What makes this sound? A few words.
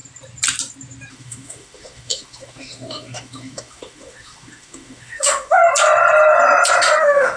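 rooster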